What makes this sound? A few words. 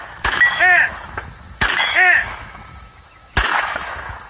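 rifle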